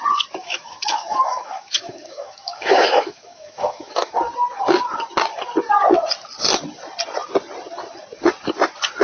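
Close-up eating sounds: chewing with crunchy bites, and a hand mixing soaked water rice in a steel bowl, with irregular sharp clicks throughout.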